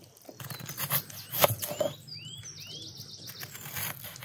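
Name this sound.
knife chopping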